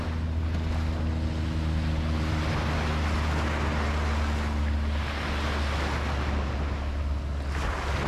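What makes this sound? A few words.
ocean waves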